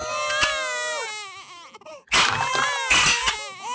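A high, wavering crying voice wails twice, the first cry lasting about two seconds. Sharp plastic clicks come in with the second cry.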